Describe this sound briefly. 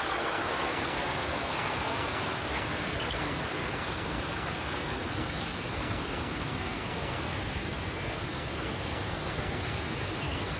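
Artificial waterfall pouring down a rock wall into a drain.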